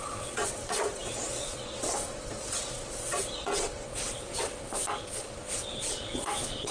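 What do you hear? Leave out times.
A spatula scraping and knocking against a non-stick frying pan, stirring flour cooking in melted butter.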